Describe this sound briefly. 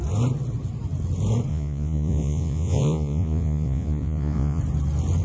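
Sports-car engines running loud and low as the cars roll slowly past, with a few short revs.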